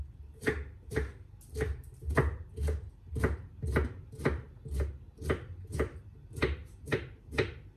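Chef's knife finely chopping cucumber on a wooden cutting board. The blade knocks on the board in a steady rhythm, about twice a second.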